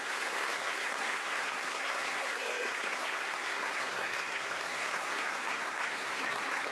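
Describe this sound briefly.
A large audience applauding steadily after a performance.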